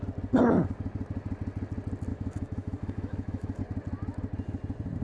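Motorcycle engine idling close by with a fast, even low pulsing. About half a second in comes a short, loud burst of noise.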